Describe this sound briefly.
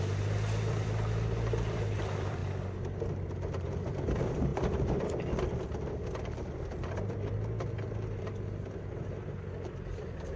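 Land Rover Discovery's engine running as it drives slowly over a rutted, muddy off-road track, with scattered knocks and rattles as it bumps along.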